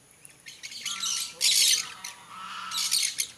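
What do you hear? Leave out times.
Blaze-winged parakeets giving short bursts of harsh, grating screeches.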